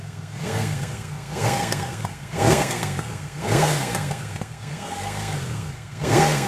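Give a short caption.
CFMoto 800MT parallel-twin engine running through an SC-Project Rally Raid slip-on muffler: it idles.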